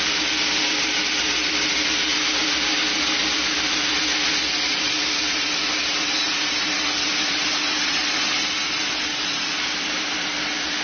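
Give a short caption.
Large vertical log band saw with a 22 kW main motor running as it saws through pine logs on its carriage: a steady machine noise with a high hiss.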